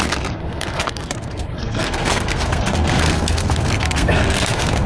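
Crackling, rustling and light knocks of shopping items and packaging being handled, over a steady low rumble.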